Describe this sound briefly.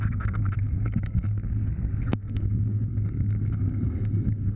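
Mountain bike riding fast down a dirt trail, heard from a camera mounted on the bike: a steady rush of wind on the microphone and tyre noise on the dirt, with frequent small clicks and rattles from the bike running over stones and roots.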